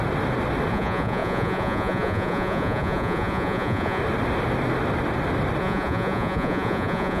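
Steady rushing background noise of an indoor hall, even throughout, with no ball strikes or other distinct sounds.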